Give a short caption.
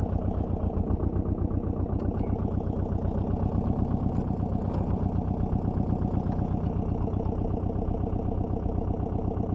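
Small tractor engine running steadily with an even, fast beat while it pulls a rear-mounted subsoiler through the soil.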